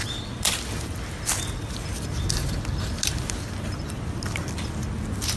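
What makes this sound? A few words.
twigs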